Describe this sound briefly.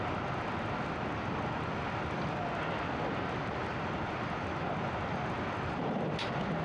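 Interior running noise of a 373 series electric train heard from a passenger seat.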